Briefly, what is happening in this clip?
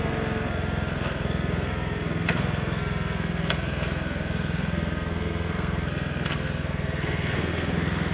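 Troy-Bilt Bronco lawn tractor's 19 hp Kohler Courage engine running steadily under load as it tows a cart of logs over rough, hilly ground. The engine note shifts a little as it works, with a few light knocks.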